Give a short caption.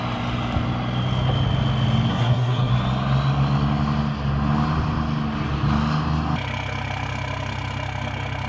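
Amphibious Combat Vehicle's diesel engine running as the eight-wheeled vehicle drives on dirt, with a high whine that rises and falls in pitch.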